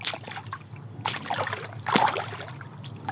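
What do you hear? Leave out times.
Shallow pond water splashing and sloshing as a person wades knee-deep and handles fish. The splashes come irregularly.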